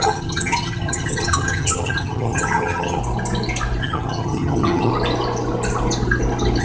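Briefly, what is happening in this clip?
Water in a 29-gallon saltwater nano aquarium trickling and dripping in quick, irregular drops from its circulation, over a steady low hum.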